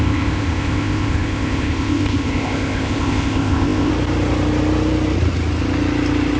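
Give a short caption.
ATV (quad bike) engines running as the quads are ridden, with the engine pitch rising and falling at times as they rev.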